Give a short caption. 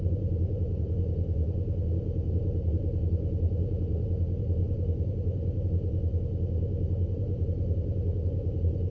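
An engine idling steadily and evenly, with a deep, unchanging hum that does not rise or fall.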